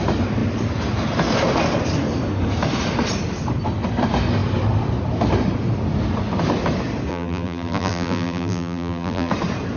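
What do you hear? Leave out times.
Double-stack intermodal well cars of a freight train rolling past at close range: a steady rumble of steel wheels on rail, with uneven clicking and clatter from the wheels and cars.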